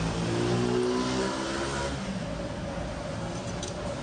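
A motor vehicle engine passing on the street, its pitch rising over the first two seconds and then fading, with a few light clicks near the end.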